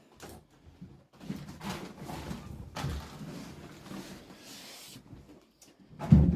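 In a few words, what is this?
footsteps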